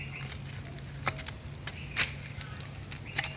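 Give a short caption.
Eels being cut on an upright boti blade: irregular scraping, clicks and soft knocks as the fish are pulled against the blade, with denser bursts of scraping now and then.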